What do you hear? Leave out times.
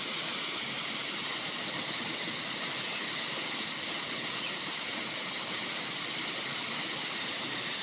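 Steady rushing hiss of a nearby waterfall.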